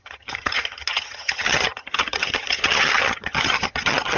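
Paper crinkling and rustling with small crackles as a glued homemade paper envelope is worked open by hand. It starts sparse and gets busier from about one and a half seconds in.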